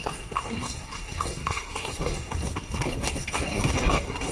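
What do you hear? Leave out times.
Horse's hooves clip-clopping on a paved road as it pulls a carriage, a steady run of sharp hoof knocks.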